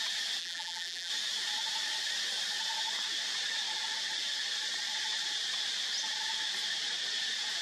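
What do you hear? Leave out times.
Steady high-pitched insect chorus.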